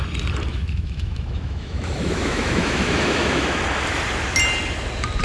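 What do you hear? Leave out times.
Waves washing up a sandy beach.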